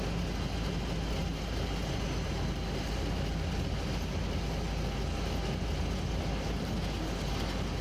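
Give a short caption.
Steady loud drone of a CFR 060-DA (LDE2100) diesel-electric locomotive's Sulzer diesel engine and running gear, heard from inside the cab.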